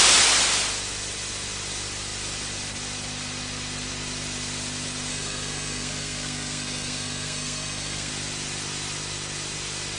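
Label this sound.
static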